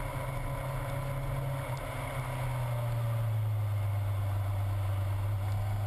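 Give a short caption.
Motorcycle engine running under way, heard close up from the bike itself.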